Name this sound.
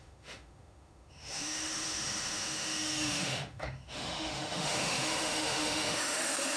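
cordless drill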